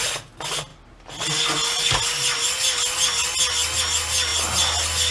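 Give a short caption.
Power-driven stone hone spinning inside a motorcycle's cast iron cylinder bore, the stones grinding against the wall over a steady motor whine.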